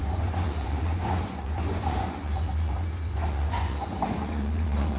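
Autocar ACX garbage truck with a Heil Rapid Rail automated side-loader body, its diesel engine running with a steady low rumble. A few sharp clanks sound about four seconds in.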